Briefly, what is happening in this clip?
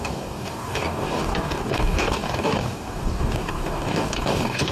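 Irregular light clicks and knocks from hand work on a car's plastic interior door panel as it is unscrewed and pried loose.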